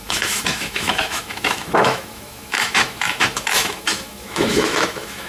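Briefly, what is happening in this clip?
Scissors snipping through scrapbooking paper in a series of short, irregular cuts.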